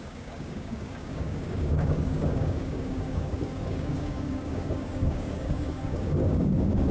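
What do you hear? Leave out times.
Steady heavy rain with a long roll of thunder.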